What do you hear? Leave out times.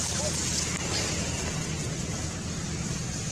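Steady outdoor background noise: a low hum under a high hiss, with no distinct sound standing out.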